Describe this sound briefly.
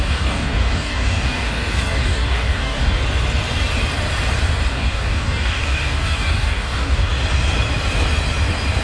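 Freight train of autorack cars rolling past: a steady rumble of steel wheels on the rails.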